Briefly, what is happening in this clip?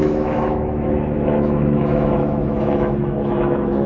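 Gas-fired melting furnace running with a steady droning hum while its crucible of molten copper alloy is skimmed.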